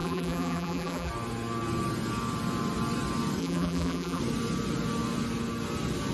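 Hydraulic scrap-metal baler running, its electric motor and hydraulic pump giving a steady drone with a humming whine.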